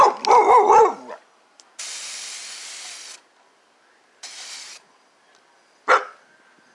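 An aerosol can of gray weld-through primer sprays a steel patch panel in two hissing bursts, one about a second and a half long, then a short one. A dog barks loudly at the start and twice briefly near the end.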